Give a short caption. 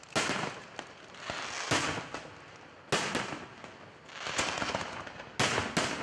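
Aerial firework shells bursting.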